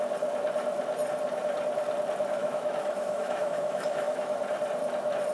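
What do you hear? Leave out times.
Bridgeport milling machine running, a 3/16-inch slot drill cutting a keyway in a shaft: a steady machine hum with a constant pitched whine.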